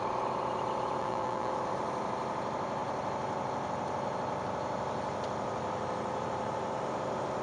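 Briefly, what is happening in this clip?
Mack semi truck's diesel engine running under load while hauling a heavy excavator, heard from inside the cab.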